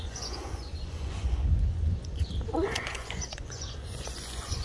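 Small birds chirping, with one short call rising in pitch about three seconds in, over a steady low rumble.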